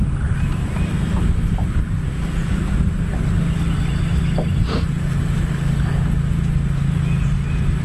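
A motor running at a steady low hum, with wind rumbling on the microphone.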